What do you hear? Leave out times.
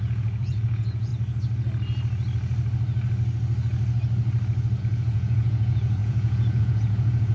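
EMD GT42AC diesel-electric locomotive approaching and passing.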